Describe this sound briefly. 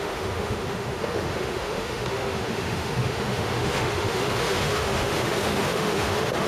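Heavy surf and breaking waves on a rough sea stirred up by a typhoon's outer winds, with strong wind buffeting the microphone.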